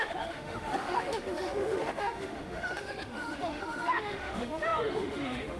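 Several people talking at once: overlapping chatter of voices with no single clear speaker.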